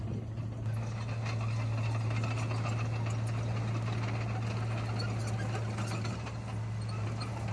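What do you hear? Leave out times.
Diesel engine of heavy earthmoving machinery running steadily, a constant low drone with rough mechanical noise over it.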